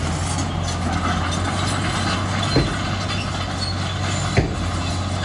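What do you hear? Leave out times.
Crawler bulldozer at work.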